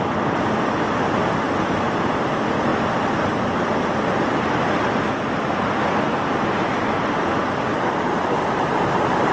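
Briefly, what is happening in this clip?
Steady, loud rumble of heavy vehicle noise.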